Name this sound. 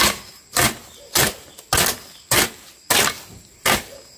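hoe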